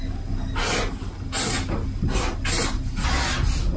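Felt-tip marker writing on a sheet of paper: a run of short, scratchy strokes.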